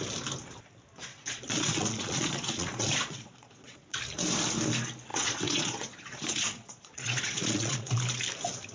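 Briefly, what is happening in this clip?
Water scooped up with a plastic jug and poured over the lid and into the tub of a twin-tub washing machine, splashing in repeated, irregular pours.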